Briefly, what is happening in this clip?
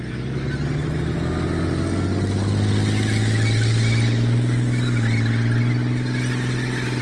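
Challenger 1 main battle tank's Condor V12 diesel engine running under load as the tank drives.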